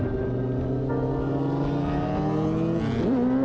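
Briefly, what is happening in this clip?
Sport motorcycle engine accelerating hard.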